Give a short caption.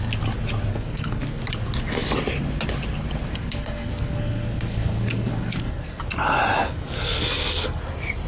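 A person eating up close.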